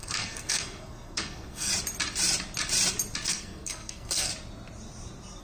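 Peeled raw sweet potato grated on the coarse side of a flat stainless steel grater: rasping strokes, about two a second, that stop about four seconds in.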